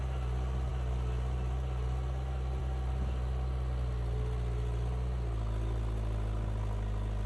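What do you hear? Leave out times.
Diesel engine of a Komatsu mini bulldozer running steadily as it works. Its note shifts up and down several times.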